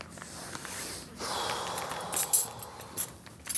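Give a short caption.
Handling noise of a takeaway meal being eaten: scattered clicks, knocks and clinks of polystyrene food boxes and a zip-up cutlery case.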